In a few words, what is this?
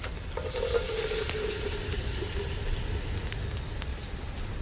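cow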